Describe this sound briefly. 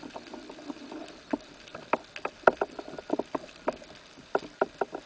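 Underwater sound picked up through a camera housing: irregular sharp clicks and taps in clusters over a low hiss of water.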